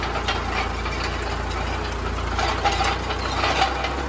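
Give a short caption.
Small tractor's diesel engine running steadily under load while pulling a land roller over tilled soil.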